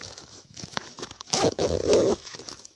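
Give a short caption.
Close handling noise: fabric and a small bag rustling and rubbing against the recording phone's microphone.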